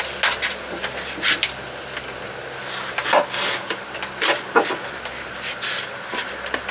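Kitchen knife slicing through watermelon and knocking on a wooden cutting board: several sharp knocks a second or more apart, with short scraping cuts between them.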